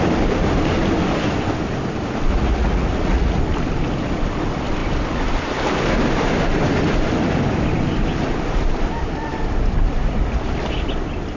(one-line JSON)
{"title": "龍蝦洞, Hsiao Liouciou Island - Special Rocks", "date": "2014-11-01 15:49:00", "description": "Chicken sounds, On the coast, Sound of the waves, Birds singing\nZoom H6 XY", "latitude": "22.35", "longitude": "120.39", "altitude": "6", "timezone": "Asia/Taipei"}